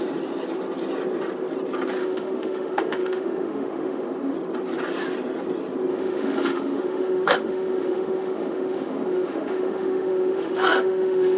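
Steady hum of a running machine, with a few brief hisses and sharp clicks, the loudest click a little after halfway and another near the end.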